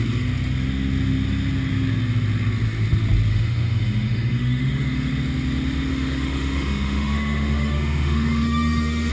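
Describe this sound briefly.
Side-by-side UTV's engine running while driving, its note rising and falling with the throttle.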